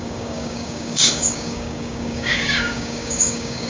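A pocket lighter struck once with a single sharp click about a second in, then a faint, brief, high-pitched sound a little past the middle, over quiet room tone.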